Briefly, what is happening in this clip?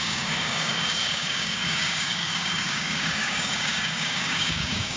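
Twin Pratt & Whitney PW545 turbofans of a Cessna Citation 560XLS business jet taxiing close by: a steady high whine over a broad rush.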